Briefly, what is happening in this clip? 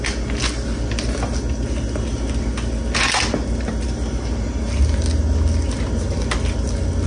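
Spatula scraping and tapping against a stainless steel mixing bowl as thick cake batter is scraped out into a parchment-lined pan: scattered sharp knocks and soft scrapes over a low steady hum.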